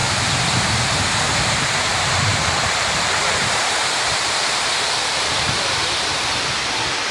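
Steady rush of a large fountain's falling water splashing into its pool.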